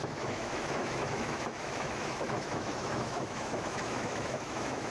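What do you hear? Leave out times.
Heavy rain mixed with hail pelting down on pavement and on parked cars and motorbikes, a loud steady hiss.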